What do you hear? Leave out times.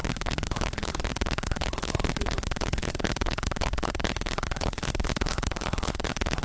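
Loud, continuous crackling distortion from a garbled audio feed, in which no words can be made out.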